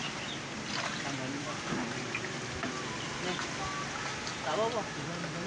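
Water trickling and sloshing as a wet fine-mesh net bag is lifted from a river, over a steady outdoor wash, with a few small sharp clicks.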